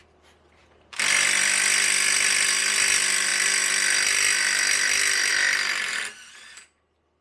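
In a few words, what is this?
impact wrench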